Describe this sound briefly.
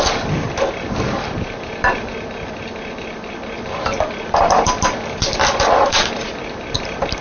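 Kitchen utensils and dishes clinking and knocking while muffin batter ingredients are handled: scattered single knocks.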